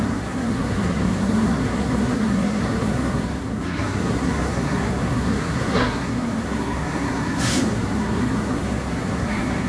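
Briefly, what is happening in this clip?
Heavy equipment's engine running steadily, with a few sharp clicks and knocks, while a locomotive is let down a transporter's ramp on a cable.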